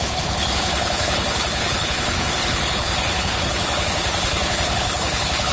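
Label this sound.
band saw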